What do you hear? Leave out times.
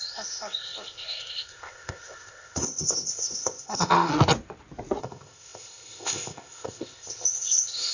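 Birds chirping and calling.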